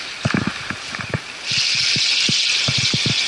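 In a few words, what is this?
raindrops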